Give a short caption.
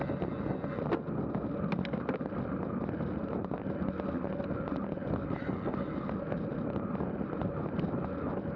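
Wind rushing over a bicycle-mounted Garmin VIRB action camera's microphone and road-bike tyres on asphalt at about 25 mph in a group ride, with a steady hum and scattered sharp clicks and ticks from the bike and road.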